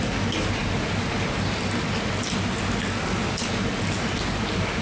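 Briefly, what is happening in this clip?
Fingers mixing cooked rice with curry on a steel plate: soft wet squishing with a few sharp clicks, over a steady low hum.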